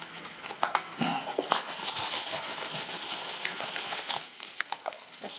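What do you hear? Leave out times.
Close-up unboxing handling sounds: fingernails clicking on a small cardboard box as it is opened.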